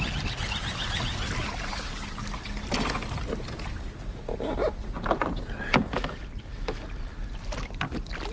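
Kayak on the water: a string of irregular knocks and bumps against the hull, with water movement, starting about two and a half seconds in, over a steady low rumble.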